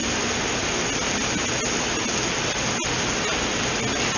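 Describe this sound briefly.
Steady sizzling of meat, peppers and onions frying on a hot flat-top griddle, an even hiss.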